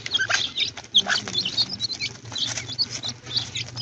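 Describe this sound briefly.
A flock of young grey francolins (teetar) keeps up a constant stream of short, high chirping calls as they feed, over a faint low steady hum.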